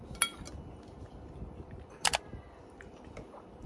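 Metal fork clinking against a ceramic bowl while eating: a ringing clink about half a second in and a louder, sharper one just past the middle, with a faint tick near the end.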